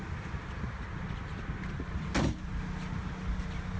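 The trunk lid of a 2015 Dodge Dart slammed shut once, a single sharp thud about two and a half seconds in, over a steady low hum.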